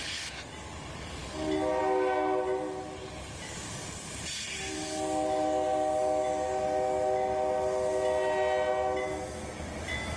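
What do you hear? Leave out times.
Diesel freight locomotive's horn sounding for the grade crossing.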